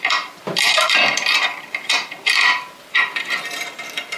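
A wrench working the nuts and bolts that fasten an electric motor to its steel mounting plate: metal clicking and rattling in several short bursts.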